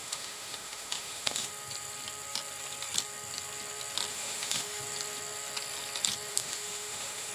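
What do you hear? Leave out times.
Lego Technic great ball contraption elevator running: a small electric motor whines steadily as it turns the lift's gear train, with many irregular clicks and knocks from small plastic balls being lifted and dropping.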